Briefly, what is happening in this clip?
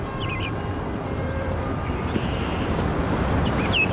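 Outdoor ambience: a steady, rapidly pulsing insect trill.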